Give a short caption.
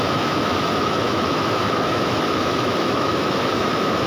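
Steady rush of water pouring over a stepped concrete weir, an even unbroken noise with a thin steady high tone running through it.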